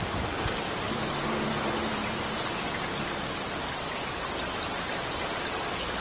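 Water running and trickling steadily over the tiers of a three-tier garden fountain.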